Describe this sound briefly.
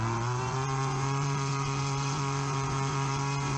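New model airplane engine and propeller being run in.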